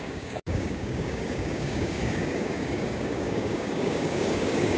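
Steady wash of sea waves with wind buffeting the microphone; the sound drops out for an instant about half a second in, then the same steady noise carries on.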